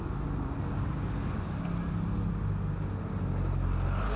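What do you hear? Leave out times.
Motor scooter engine idling steadily amid street traffic.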